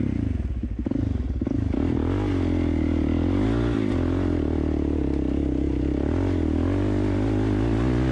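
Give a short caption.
Sport ATV engine running hard under throttle on a steep shale hill, its pitch rising and falling with the throttle.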